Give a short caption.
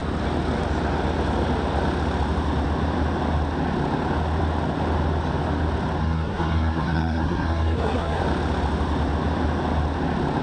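Propeller-driven warbird piston engines running on the ramp.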